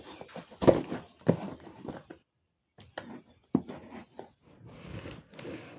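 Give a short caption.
Knife slitting and scraping along packing tape on a cardboard box, with the plastic tape crinkling and pulling away from the cardboard. Irregular scratchy rasps with a few sharp knocks.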